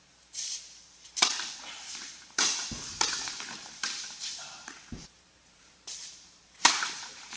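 Tennis balls struck with rackets in a doubles rally, with ball bounces: several sharp, separate hits a second or more apart, each trailing a short echo off the walls of the indoor tennis hall.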